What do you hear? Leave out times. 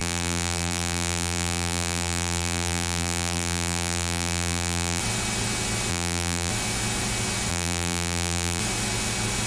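A steady, unchanging whirring hum over a broad hiss, motor- or fan-like, with no rises, falls or breaks.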